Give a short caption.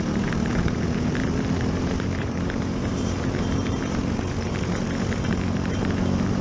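Briggs & Stratton LO206 four-stroke kart engine at racing speed, heard up close from on the kart.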